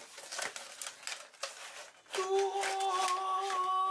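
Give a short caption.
Cardboard box and plastic packaging clicking and crackling as a microphone box is opened and its plastic tray slid out.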